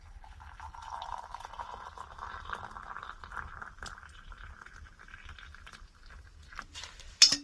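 Hot water poured from an enamel kettle into a mug, the pitch of the stream rising slowly as the mug fills. One sharp clink about seven seconds in, the loudest sound.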